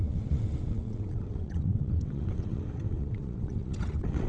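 Wind rumbling on the microphone over open water, a steady low buffeting, with a few light knocks, the clearest about three and a half seconds in.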